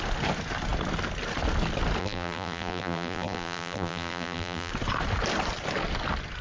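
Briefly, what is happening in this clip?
Mountain bike riding over a rough, stony trail: a steady rumble of wind and tyres, with frequent rattles and knocks from the bike jolting over stones.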